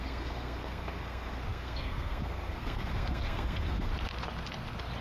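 A horse's hooves stepping on soft dirt: a few faint thuds over a steady low outdoor rumble, with one sharp click about four seconds in.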